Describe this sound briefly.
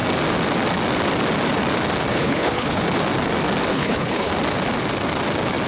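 A steady engine drone that runs on without a break.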